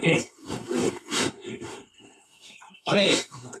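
Speech: a voice talking in short phrases, with a brief quiet gap just past the middle.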